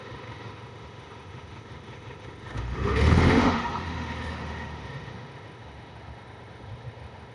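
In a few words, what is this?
reversing alarm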